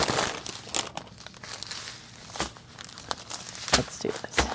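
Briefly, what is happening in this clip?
Clear plastic packaging crinkling and rustling in irregular bursts as a strip of diamond-painting drill bags is unwrapped and handled.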